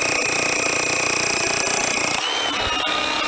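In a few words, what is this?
power tool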